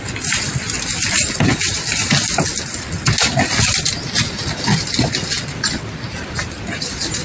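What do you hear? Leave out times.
Irregular crackling and rustling of dry leaves, twigs and stones being stepped on or brushed, with many small sharp clicks.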